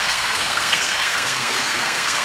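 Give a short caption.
Steady rain falling, with scattered nearby drops heard as small ticks.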